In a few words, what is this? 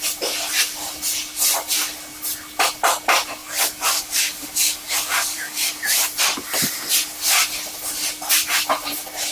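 pen on paper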